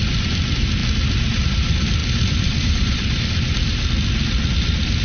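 Heavily distorted extreme metal: a dense, loud wall of down-tuned guitar, bass and drums with a heavy low end.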